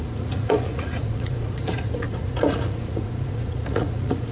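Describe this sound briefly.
Metal valve-cover bolts being set into their holes by hand: about six short, sharp metallic clicks and taps, irregularly spaced, over a steady low hum.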